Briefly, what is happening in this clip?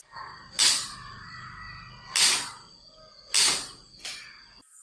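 Five sharp clicks and knocks from handling a homemade spring-loaded welding electrode holder as its handle is fitted.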